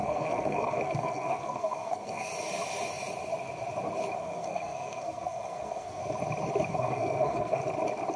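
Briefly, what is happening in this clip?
Scuba diver breathing through a regulator underwater.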